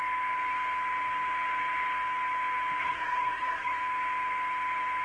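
A steady test tone from a signal generator, received by a DNT Contact 40 CB radio and played through its speaker over a band of hiss, while the receiver's T5 coil is being aligned.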